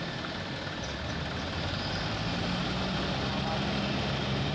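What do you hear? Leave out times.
Diesel truck engines running under load, growing louder as the trucks draw near.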